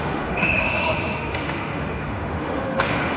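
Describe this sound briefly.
Ice hockey referee's whistle.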